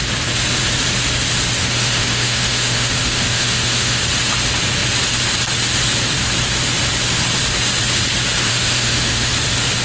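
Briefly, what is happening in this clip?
Steady hiss of compressed air escaping from an air hose and fitting, with a few sharp metallic clicks and knocks as parts are handled, over a steady low hum.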